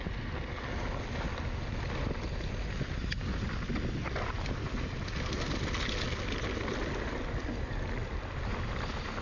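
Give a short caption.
Wind buffeting the microphone of a mountain bike rider moving along a dirt trail, with a steady low rumble of tyres on the ground and scattered clicks and rattles from the bike.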